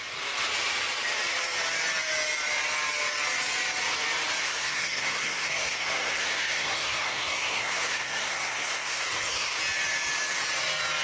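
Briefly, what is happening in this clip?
A 6-inch angle grinder runs steadily as it grinds the fibreglass-covered urethane foam edges of a sculpture.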